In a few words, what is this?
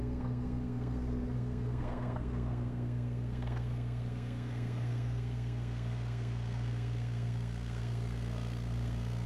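vehicle engine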